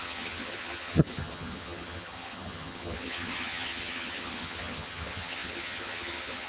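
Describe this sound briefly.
A thin jet of spring water falling from a rock overhang and splashing onto wet stone: a steady splashing hiss.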